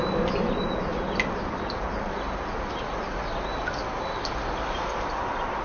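A ball rolling around on a metal dome: a steady whirring rumble that eases over the first second, with scattered faint ticks.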